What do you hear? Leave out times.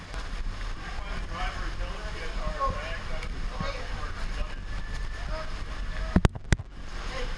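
Typhoon wind rumbling steadily.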